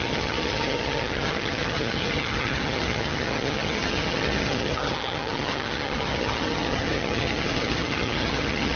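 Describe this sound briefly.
Rock crushers running: a loud, steady mechanical din with a constant hum and low rumble.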